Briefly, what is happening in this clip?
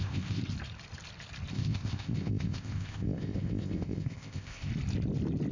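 Water pouring in a thin stream from a plastic jug into a steel pot of snails, trickling and splashing steadily, under an uneven low rumble of wind on the microphone.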